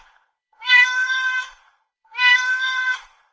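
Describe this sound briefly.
Domestic cat meowing.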